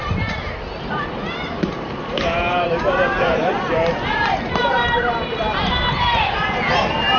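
Young girls' voices cheering and chanting at a softball game, growing louder and busier about two seconds in, with a single sharp knock just before.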